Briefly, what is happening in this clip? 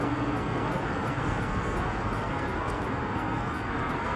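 Steady drone of road traffic on the highway bridge overhead.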